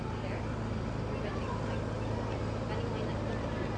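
A steady low hum under faint, distant voices.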